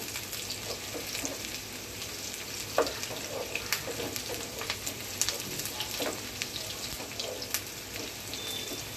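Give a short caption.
Chopped onion frying in hot oil in a nonstick pan: a steady sizzle with scattered crackles and pops. A wooden spatula stirs it now and then, with occasional clicks against the pan.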